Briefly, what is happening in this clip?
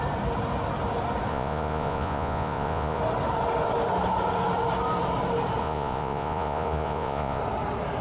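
Inside a Kawasaki–CRRC CT251 metro car on the move in a tunnel: steady rumble of wheels on rail under a traction-motor whine.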